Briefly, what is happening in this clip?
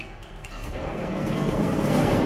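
Otis cargo lift's sliding car doors closing after the door-close button is pressed.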